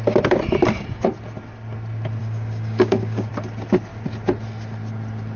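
Plastic air filter housing cover on a 2014 Hyundai Sonata being fitted and pressed down by hand, clacking and knocking as it seats. There is a quick cluster of clacks about half a second in, then a few single knocks later.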